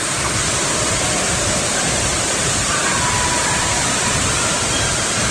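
Steady rush of spraying and splashing water from indoor waterpark fountains, with faint distant voices under it.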